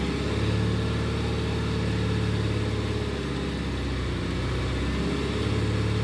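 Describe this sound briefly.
Engine of a homemade hydraulic mini crane running steadily, its note sagging and recovering a few times as the hydraulics take load while the boom is set down onto its rest.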